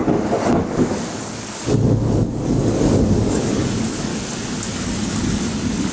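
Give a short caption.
Steady rain hissing through a thunderstorm.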